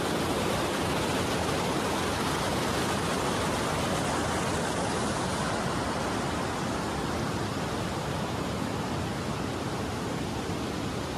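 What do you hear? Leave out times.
Mountain stream rushing over rocks, a steady noise of running water that slowly grows fainter.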